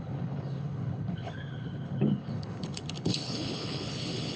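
Handheld butane torch clicked alight by its igniter about three seconds in, then hissing steadily as its flame burns, used to solder and heat-shrink a wire join. A few light knocks from handling the wiring come before it.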